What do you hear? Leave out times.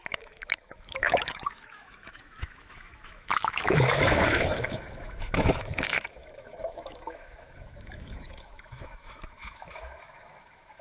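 Water sloshing and splashing around a camera moving in and out of a river.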